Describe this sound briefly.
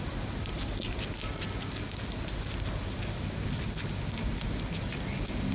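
Syrian hamster gnawing a piece of cucumber: faint, quick, irregular crunching clicks as its teeth bite into the watery flesh.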